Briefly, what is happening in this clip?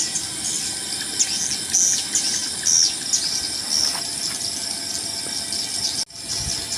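A flock of swiftlets chirping around their nesting house: a dense, continuous twittering of many high, short chirps.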